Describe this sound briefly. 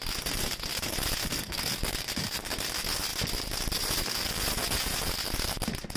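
Dense New Year's fireworks and firecrackers going off continuously, many rapid, overlapping cracks and bangs, with a steady high hiss running underneath.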